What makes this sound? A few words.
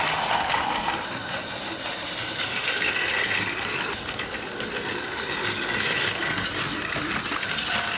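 toy train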